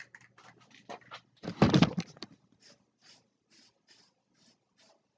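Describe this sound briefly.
Aerosol spray can of primer being shaken.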